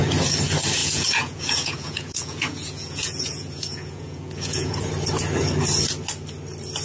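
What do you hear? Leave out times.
Steady low hum of the fishing vessel's machinery under irregular knocks and metallic clinks: tuna thrashing on the wooden deck and the brailer's chains and gear clanking.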